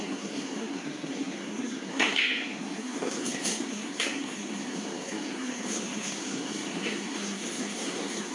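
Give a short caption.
Snooker balls clicking.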